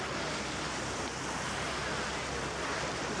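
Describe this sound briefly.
Steady rushing noise of wind on the microphone mixed with the outboard engines and churning wash of the motor launches following the rowing eights.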